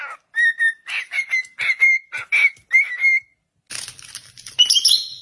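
Cockatiel whistling a tune of short, clear notes, some sliding upward. Near the end comes rustling and a brief, loud, high-pitched sound.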